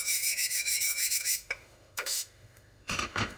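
Small kitchen knife drawn rapidly back and forth along a sharpening steel in quick, even scraping strokes that stop just under one and a half seconds in. A few separate knocks follow, the loudest about two and a half seconds in.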